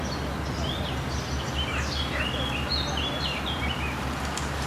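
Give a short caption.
Songbirds chirping and singing in scattered short phrases over a steady low background hum.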